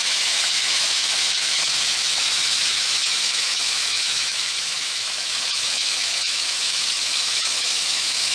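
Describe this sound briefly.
Whole seasoned catfish deep-frying in hot oil in a wok.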